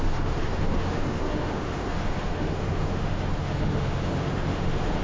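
Steady low rumble of city street traffic, with no distinct events standing out.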